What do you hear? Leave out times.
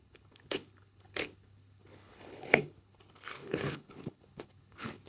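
Hands kneading and pressing glossy slime, giving a dense, irregular run of sharp wet crackles and pops.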